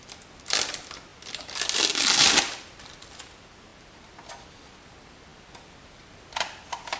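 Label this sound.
plastic bag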